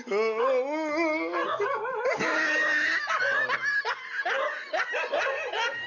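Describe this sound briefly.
Dubbed-in laughter, long wavering laughs running on and on.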